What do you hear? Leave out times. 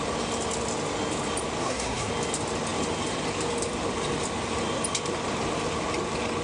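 Caterpillar 374 tracked excavator's Cat C15 ACERT diesel engine running steadily while its steel tracks clank and knock as it travels slowly.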